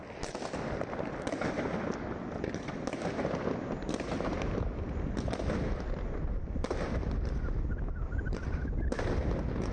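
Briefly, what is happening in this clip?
Fireworks: a continuous rumble and crackle of many aerial shells going off.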